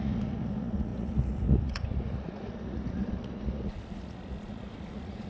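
Wind buffeting the microphone, with a steady low engine drone underneath and one sharp click about one and a half seconds in.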